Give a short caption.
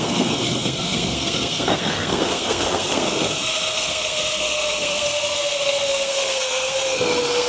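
Zip line trolley pulleys rolling along the steel cable with a whine, over a steady rush of wind on the microphone.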